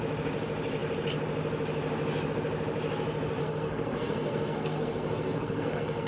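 Steady low mechanical hum, with two sharp clicks: one about two-thirds of the way in and one at the very end.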